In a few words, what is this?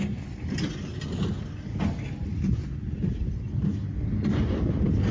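farm machinery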